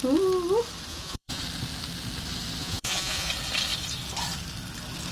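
Small whole vobla (Caspian roach), salted and floured, frying in hot oil in a pan: a steady sizzle, with a short dropout about one and a half seconds in.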